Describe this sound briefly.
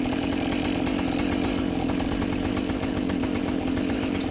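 Two-stroke chainsaw running at high revs and cutting wood.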